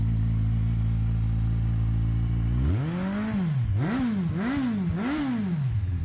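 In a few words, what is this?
motorcycle engine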